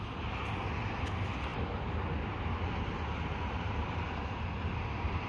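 Steady rumble of passing road traffic, with no crossing bells or horn.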